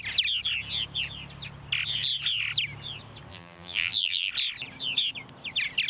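Purple martins chirping and chattering: quick runs of short chirps, thinning briefly around two and a half seconds in and picking up again.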